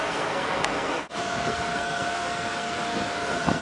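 Steady wind and engine noise on the deck of a ferry, with a steady hum in the middle stretch. The sound drops out suddenly twice, about a second in and again near the end.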